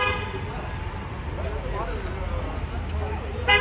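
Two short vehicle horn toots, one at the start and a louder one near the end, over a steady low traffic rumble.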